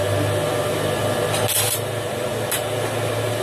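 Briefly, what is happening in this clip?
Stick (arc) welding on a steel tube frame: a steady buzzing hiss from the arc, broken by irregular sharp cracks.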